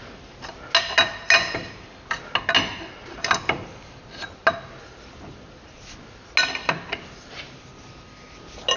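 Irregular sharp metallic clinks, about seven in all, as a steel ring spanner and the steering arm are handled on a tractor steering pedestal's shaft and nut.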